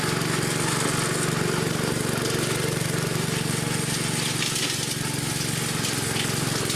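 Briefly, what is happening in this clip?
Gravely Pro 12 walk-behind tractor's engine running steadily under load while its brush-mower deck cuts through brush and vines, with sharp cracks now and then as stems and twigs hit the blade.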